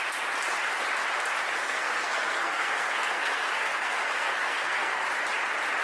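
Audience applauding, a loud, steady patter of many hands clapping.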